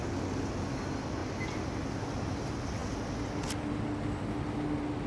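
Steady outdoor city hum of distant road traffic, with a steady low drone joining about three and a half seconds in and two brief light clicks near the end.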